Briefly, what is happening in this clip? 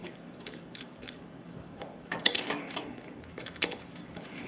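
Irregular small clicks and taps of a screwdriver and plastic parts as screws are snugged hand tight into the plastic housing of an EV charging handle.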